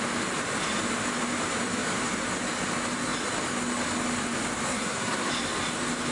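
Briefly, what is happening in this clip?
Ring spinning frames with compact spinning suction attachments running: a loud, steady hiss of many spindles with a steady hum underneath.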